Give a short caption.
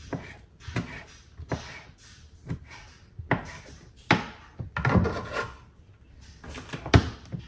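Chef's knife cutting sliced deli turkey on a plastic cutting board.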